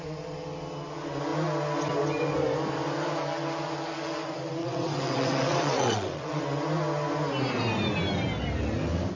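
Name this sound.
drone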